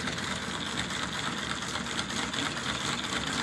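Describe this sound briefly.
Model Stirling (hot-air) engine running on its burner flame, its flywheels and linkage making a fast, even mechanical clatter. The engine's fault has been repaired.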